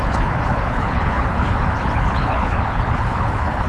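Steady outdoor background noise with a low rumble and no distinct event.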